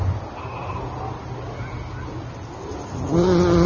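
A bee flying close by, buzzing loudly for about a second near the end with a wavering pitch as it passes. A faint steady high hiss runs underneath.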